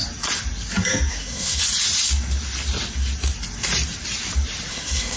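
Wooden rolling pin rolling out yeast doughnut dough on a floured wooden board: soft rubbing with dull bumps against the board, and one sharp knock near the end.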